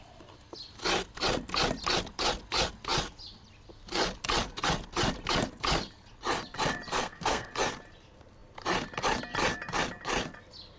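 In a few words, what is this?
coconut scraping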